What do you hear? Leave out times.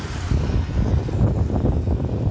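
Distant rumble of a Boeing 737-800's jet engines, steady, mixed with wind buffeting the microphone.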